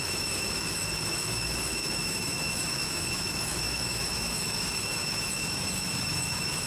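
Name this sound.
cicadas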